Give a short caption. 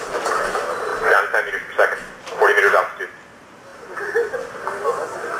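Spoken callouts on the mission-control voice loop, heard through a narrow, telephone-like channel in short phrases with pauses.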